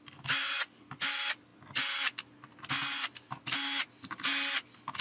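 Cordless drill-driver backing out a guitar's pickguard screws: about eight short runs of motor whine, each under half a second, one after another with brief pauses between.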